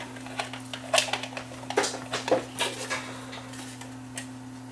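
Light clicks and clatter of tools being handled on a workbench, about six scattered knocks, over a steady low electrical hum.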